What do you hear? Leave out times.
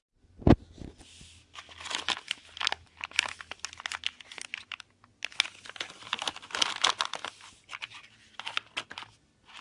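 Plastic and cardboard packaging handled by hand.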